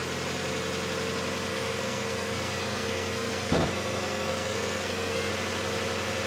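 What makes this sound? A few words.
car engine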